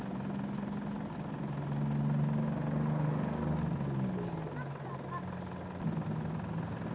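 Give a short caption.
Isuzu Panther engine running steadily while water from a garden hose runs through the radiator and splashes out of an open coolant hose during a radiator flush.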